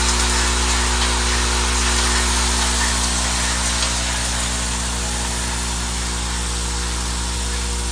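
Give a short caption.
Vibratory bowl feeder running: a steady, deep electrical hum with the small tubes rattling in the bowl and along the feed track.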